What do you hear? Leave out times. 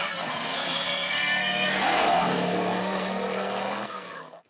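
Straight-eight car engines in three clips. A racing car's engine revs up through the gears on a hill climb, getting louder until a sudden cut.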